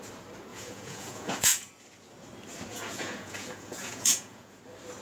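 Two sharp clicks about two and a half seconds apart, the first the louder, as the slide and mechanism of a Desert Eagle-shaped butane jet-flame lighter are worked by hand, with soft handling rustle between them.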